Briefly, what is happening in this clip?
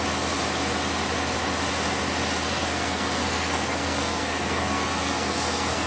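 Diesel trucks and machinery of a tree-removal crew running steadily in a constant drone.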